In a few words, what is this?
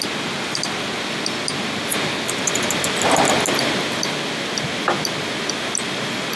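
computer mouse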